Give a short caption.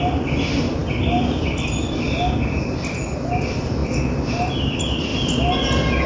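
Background animal chirping.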